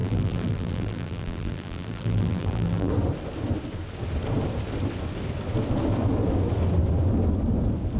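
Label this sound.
thunder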